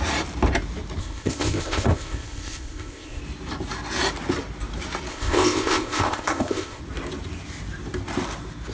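Hands rustling the soft white wrapping and cardboard packaging while working a speaker out of its box, with scattered light knocks and rubbing.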